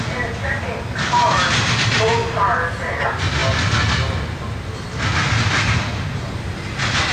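Double-stack container freight train rolling past, a steady low rumble of wheels on rail that swells and eases every second or two as the cars go by.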